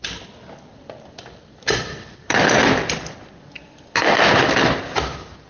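Small metal parts of a Havells ceiling fan's downrod mounting, the clip and nut-bolt, handled and fitted by hand. The light clinks and scraping handling noise come in a few short spells.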